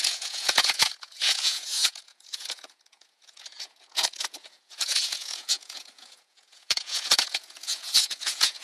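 Foam packaging being handled and pried apart by hand: bursts of scratchy rustling and scraping as the boxed toy is worked out of its foam packing, with a quieter pause in the middle.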